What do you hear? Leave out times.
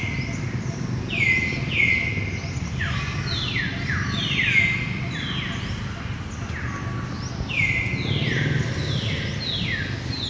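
A chorus of birds calling: many short, high chirps, each falling in pitch, overlapping without a break, over a low steady rumble.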